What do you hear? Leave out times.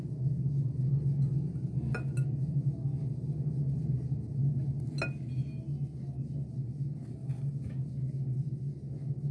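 A metal spoon clinking against a stainless steel bowl while scooping potato filling.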